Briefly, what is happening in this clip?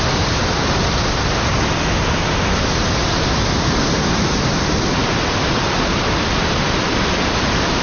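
Loud, steady rushing of a mountain waterfall, an even roar of falling water that does not change.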